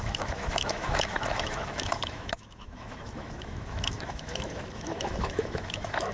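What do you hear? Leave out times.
A dog close up against a harness-mounted camera, with rustling and frequent clicks and knocks of the mount.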